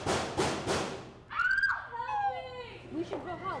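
About five loud bangs in quick succession, roughly three a second, followed by a high-pitched cry and shouting young voices.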